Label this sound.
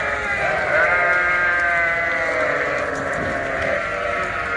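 lambs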